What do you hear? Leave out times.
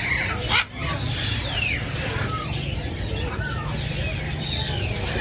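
Many caged birds calling at once: overlapping short chirps and quick falling whistles.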